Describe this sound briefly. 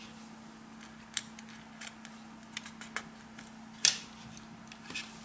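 Small sharp clicks and taps of tools and parts being handled while a Samsung Galaxy Note 4 smartphone is taken apart. They come irregularly.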